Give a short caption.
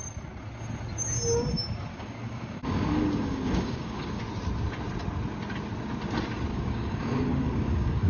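Mack LEU garbage truck's engine revved hard again and again.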